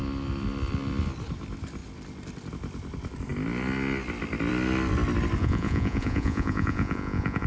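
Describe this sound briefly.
Yamaha PW50 mini dirt bike's small two-stroke single-cylinder engine being ridden, revving up and dropping back several times with the throttle.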